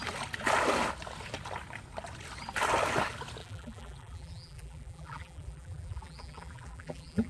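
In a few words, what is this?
water splash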